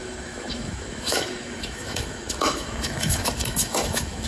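Pickleball paddles striking a hard plastic pickleball in a rally: a few sharp pops spaced about a second apart, the loudest about two and a half seconds in.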